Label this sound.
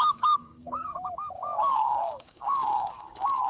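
dove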